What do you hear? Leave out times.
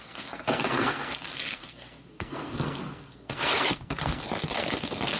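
Foil wrappers of 2017 Topps Fire baseball card packs crinkling as the packs are pulled from the hobby box and stacked, in several bursts with short pauses between.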